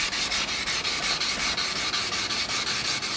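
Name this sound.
sanding block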